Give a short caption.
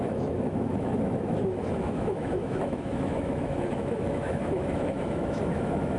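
Meitetsu 7000 series Panorama Car running along the line, a steady rumble of wheels on rail with a few light clicks, heard from the front observation seats.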